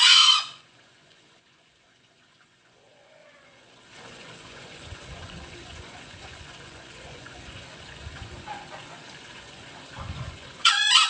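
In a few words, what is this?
junglefowl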